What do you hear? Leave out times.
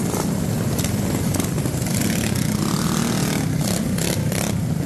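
Gas mini-bike engines running steadily during a group ride, with a continuous low engine drone throughout.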